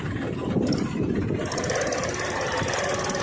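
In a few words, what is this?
tractor engine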